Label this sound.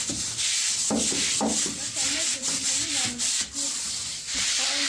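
push broom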